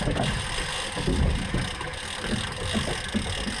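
Fishing reels being wound in by hand: irregular mechanical clicks over a low rumble.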